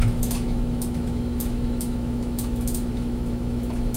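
About seven light, irregularly spaced clicks from working a computer's keyboard and mouse, over a faint steady low hum.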